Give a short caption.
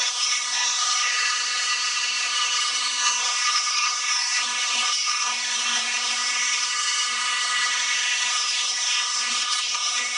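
Bosch corded oscillating multi-tool with a scraper blade running at a steady high buzz as it scrapes cured epoxy bonding compound off a carbon fiber panel.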